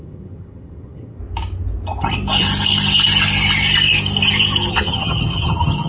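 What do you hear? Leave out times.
Milesto Elaine M3 (EM19-M3) dual-boiler espresso machine's steam wand steaming milk in a pitcher.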